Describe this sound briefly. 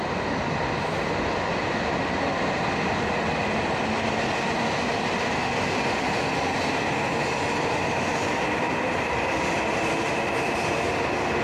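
E7/W7-series Shinkansen train pulling out of the station.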